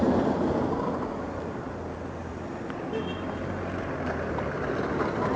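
Street traffic noise, loudest at the start as a car passes close by, then a steady low engine hum.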